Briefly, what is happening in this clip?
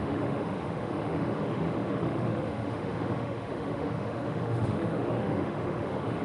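A car driving at speed on a highway.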